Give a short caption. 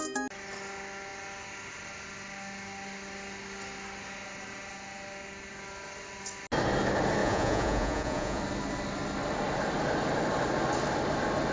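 Ship's marine diesel main engine and its gearbox and shafting running in the engine room: a loud, steady mechanical din with a low hum.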